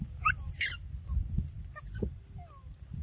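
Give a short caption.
Macaques giving short squeaky calls, each falling in pitch, about a dozen scattered through.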